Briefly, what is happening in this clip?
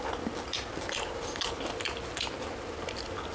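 Close-miked eating: a person biting and chewing food.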